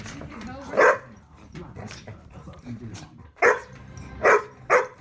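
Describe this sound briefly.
An upright vacuum cleaner running with a steady high whine while a puppy yaps at it over and over; the vacuum cuts off suddenly.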